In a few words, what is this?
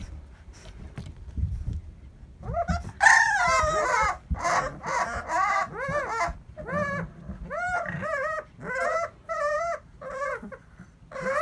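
puppy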